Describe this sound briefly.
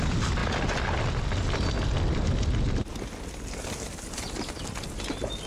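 Brompton folding bicycle riding over a dirt and gravel track: a loud rumble of wind buffeting the microphone, with tyres crunching and rattling over the stones.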